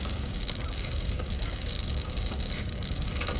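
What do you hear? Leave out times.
Bicycle rolling along a paved path: steady low rumble of tyres and wind on a bike-mounted microphone, with scattered short clicks and rattles from the bike and its rear basket over bumps.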